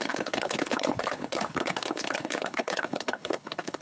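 A small group of people clapping their hands, with individual claps heard separately.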